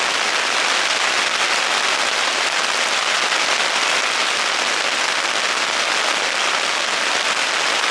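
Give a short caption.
Steady rain falling on a tent's fabric, an even, dense hiss of drops that holds the same level throughout.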